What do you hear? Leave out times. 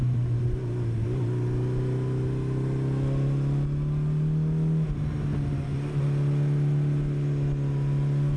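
1982 Suzuki GS1100E's air-cooled inline-four running under way.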